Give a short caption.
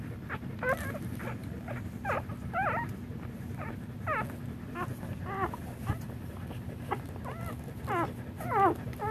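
Newborn standard poodle puppies squeaking and whimpering.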